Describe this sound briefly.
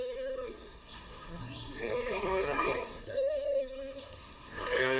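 Several cows mooing, about a dozen long calls one after another, some overlapping, each rising and falling in pitch.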